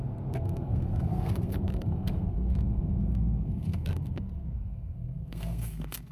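Low road and engine rumble inside the cabin of a Hemi V8 Dodge Charger braking hard from 60 mph to a stop, fading toward the end as the car slows. Scattered short clicks and knocks sound through the stop.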